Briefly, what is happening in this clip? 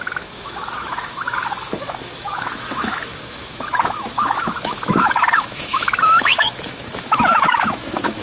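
A flock of wild turkeys calling close by: a constant chatter of short, overlapping calls.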